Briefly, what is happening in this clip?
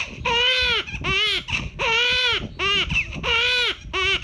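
Loud, high-pitched crying: short wails that rise and fall in pitch, one after another without a break, with quick catches of breath between them.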